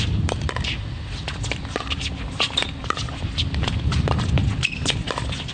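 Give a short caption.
Repeated sharp pops of composite paddles striking a hollow plastic pickleball in a quick volley exchange, over a steady low rumble of wind on the microphone.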